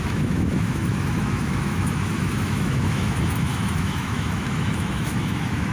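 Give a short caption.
Steady noise of road traffic from a busy city boulevard, a continuous rumbling wash with no distinct events.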